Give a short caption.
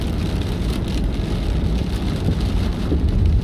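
Rain hitting a car's windshield and roof, over the steady low rumble of the car driving on a wet highway, heard from inside the cabin.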